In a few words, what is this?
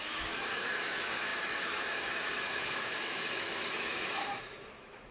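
hair dryer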